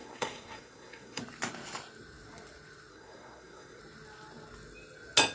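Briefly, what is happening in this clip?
A metal slotted spoon clinking against a stainless steel stockpot and a ceramic plate.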